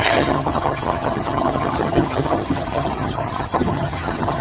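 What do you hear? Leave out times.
Water boiling and sizzling inside a hot, blown Ford 351M V8 engine, a steady hiss with a few faint clicks. It is the sound of water poured into the engine hitting the very hot oil left in it.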